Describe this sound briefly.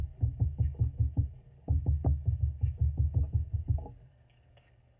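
Small ink cube dabbed rapidly onto a rubber stamp on a glass craft mat, inking the stamp.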